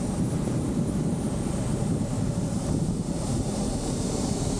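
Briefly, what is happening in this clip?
Motorcycle engine running under way, with wind rushing past the microphone.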